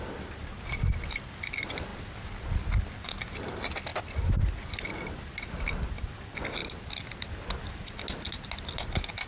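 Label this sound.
utility knife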